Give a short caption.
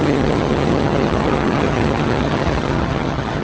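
Ocean surf breaking and washing up a sandy beach.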